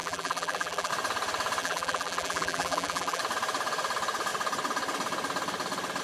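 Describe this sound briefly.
GM Detroit Diesel 2-71, a two-cylinder two-stroke diesel in a 1949 Farmall M, running steadily.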